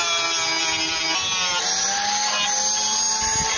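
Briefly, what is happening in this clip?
Handheld electric angle grinder running continuously while grinding the steel head of an axe, its motor whine dipping in pitch again and again as the disc is pressed onto the metal, over a steady high hiss.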